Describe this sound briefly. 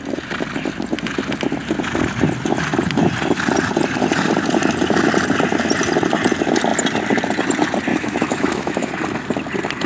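Hoofbeats of a group of harness horses trotting past on a dirt track, a dense rapid drumming with the light rattle of their carts.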